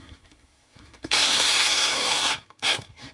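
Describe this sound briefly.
Drill/driver driving a coarse-thread pocket hole screw into a wooden board.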